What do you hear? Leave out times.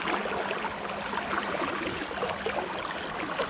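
River water flowing steadily around a wading angler, a continuous even wash of current.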